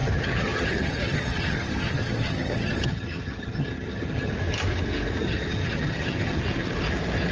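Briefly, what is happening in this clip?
American Flyer S-gauge toy steam locomotives running on the layout.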